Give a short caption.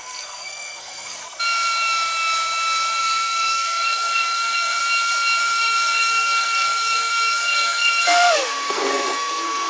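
Random orbit sander running on an epoxy-and-hardwood cutting board.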